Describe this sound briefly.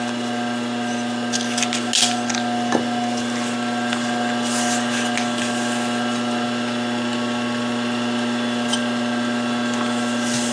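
Pfaff 1245 industrial sewing machine.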